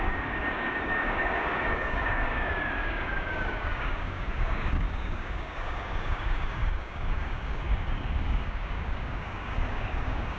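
Airbus A330-300's Rolls-Royce Trent 700 jet engines during the landing rollout: a loud rushing roar over a low rumble, with a high engine whine that falls in pitch about two and a half to three and a half seconds in as the engines spool down. The roar eases near the end.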